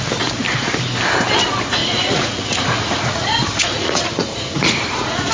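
Indistinct voices and chatter, no words clear, with a few sharp clicks or knocks about three and a half to four and a half seconds in.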